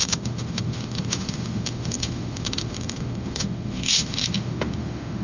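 U.S. quarters clinking against one another as they are handled, a string of sharp, irregular metallic clicks. The loudest clicks come just after the start and about four seconds in, and they die away after about five seconds.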